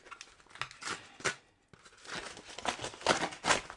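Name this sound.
paper envelope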